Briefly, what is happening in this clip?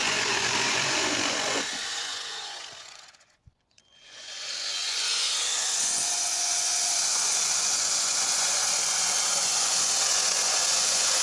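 Cordless angle grinder driving a homemade chainsaw attachment, its chain sawing through dry wood.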